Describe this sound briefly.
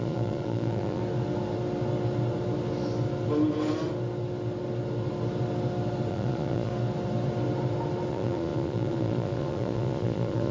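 Lathe motor running at a steady speed, spinning a resin pen blank between centres: a steady hum with a fixed whine on top.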